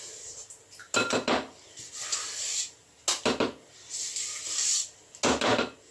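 A spatula scraping cream cheese frosting out of a stainless steel mixer bowl, with short clusters of sharp knocks against the bowls about every two seconds as the frosting is tapped off into a glass bowl, and softer scraping between them.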